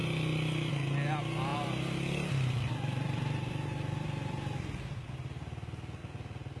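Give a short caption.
A small motor scooter engine running steadily, its pitch dipping and returning several times, with people talking over it.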